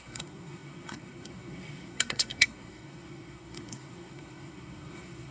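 A quick run of four sharp little clicks about two seconds in, from small metal parts being handled on a scooter carburetor as a brass jet is fitted, over a faint steady hum.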